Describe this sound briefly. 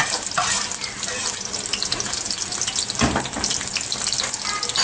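Sliced onions frying in hot oil in a karahi: a steady sizzle with many short crackles and pops as the onions go into the oil.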